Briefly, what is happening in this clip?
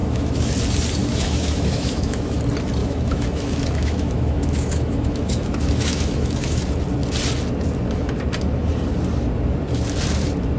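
Hands rummaging through foam packing peanuts in a cardboard box and pulling out plastic wrapping: irregular rustling and crunching that comes and goes, over a steady low background hum.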